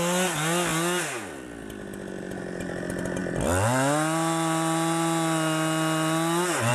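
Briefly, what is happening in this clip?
Two-stroke chainsaw running at high revs as it cuts into the trunk of a large rain tree, its pitch sagging and recovering with the load of the cut.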